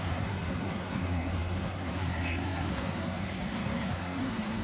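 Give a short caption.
Huina 1594 radio-controlled model excavator running while it works in loose dirt.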